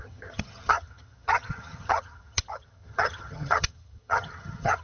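German Shepherd barking repeatedly at a protection-training helper, about eight short barks mostly in pairs, the barking of a dog in protection work held back on a leash. Two sharp clicks come in between, a little past halfway.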